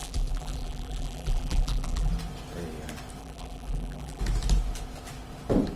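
Typing on a computer keyboard: scattered, irregular key clicks, fairly faint, over a steady low hum.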